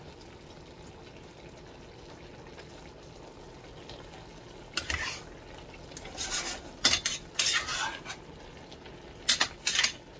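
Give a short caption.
Wooden spatula stirring a pot of pinakbet vegetables in a stainless steel pot, with irregular scrapes and knocks against the pot in several short bursts. Under them runs a steady low sizzle of the cooking vegetables.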